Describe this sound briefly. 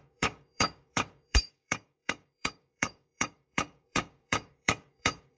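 Ball-peen hammer striking a metal wedge set in the top of a half hatchet's head, to seat the wedge and tighten the new hickory handle in the eye.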